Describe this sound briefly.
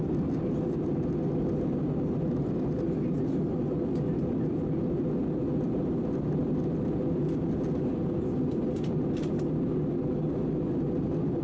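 Steady in-cabin drone of an Airbus A320-214 in flight: CFM56-5B engine and airflow noise with a faint steady hum on top, even and unchanging.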